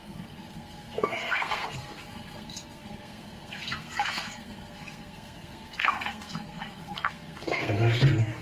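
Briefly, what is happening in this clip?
Water splashing and sloshing in an enamel basin as a kitten is washed and rinsed by hand, in short irregular splashes.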